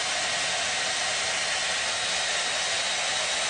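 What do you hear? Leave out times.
Handheld hair dryer running steadily: a constant rush of air with a faint high whine.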